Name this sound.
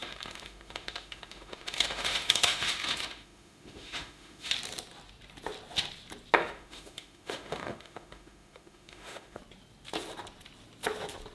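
parchment paper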